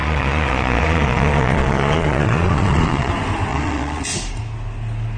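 A motor vehicle passes by, its rumble swelling to a peak about two and a half seconds in and fading with a falling pitch. A sharp click follows, then a steady low hum.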